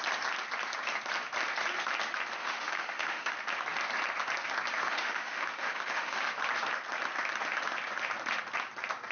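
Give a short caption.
Audience applause.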